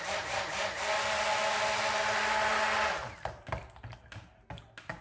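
Handheld stick blender running in a stainless steel bowl of soap batter, a steady motor whir for about three and a half seconds before it switches off. A few sharp knocks follow, and the blender starts again near the end.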